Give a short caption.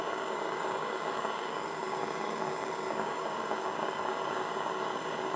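Small 12 V DC-to-AC converter running, with a steady electrical hum and a high whine.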